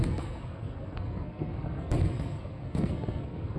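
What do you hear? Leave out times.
Aerial fireworks shells bursting: four booms.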